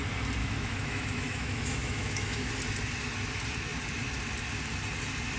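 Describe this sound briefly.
Breaded fish fillets frying in oil in a pan: a steady sizzle full of fine crackles, over a steady low rumble.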